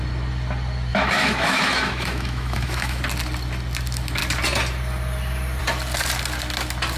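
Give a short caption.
Mini excavator's diesel engine running steadily while its bucket digs into and drops demolition debris: clattering and crunching of broken wood and building rubble.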